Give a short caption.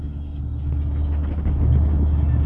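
Minibus engine hum and road noise from inside a moving ZR route-taxi van with its window open.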